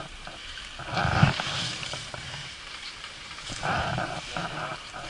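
Skis running through deep powder snow, heard on an action camera's microphone. There are two louder rushes of snow, about a second in and about four seconds in, over a steady hiss and scattered small knocks.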